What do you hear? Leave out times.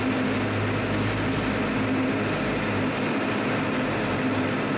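Engine of an amphibious DUKW tour vehicle running steadily as it cruises on the water, a constant low drone with a steady hum under a hiss of water and wind noise.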